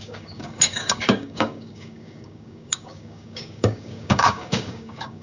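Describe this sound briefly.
Dishes and cutlery clinking and clattering in the racks of a compact countertop dishwasher as they are handled: irregular sharp knocks.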